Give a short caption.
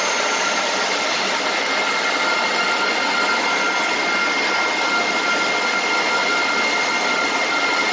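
Spondoolies SP36 X11 ASIC miner running under full hashing load, drawing about 2.2 kW. Its cooling fans give a loud, steady rush of air with a few steady whining tones through it.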